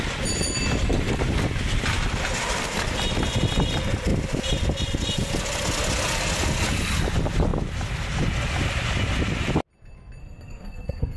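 Loud, steady rumble and rushing noise of riding in a moving vehicle. About nine and a half seconds in it cuts off abruptly to quieter street sound.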